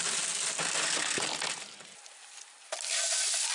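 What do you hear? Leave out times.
Tumbled glass pieces being washed and sifted on a wire-mesh screen: a steady hiss with small clinks and rattles of glass.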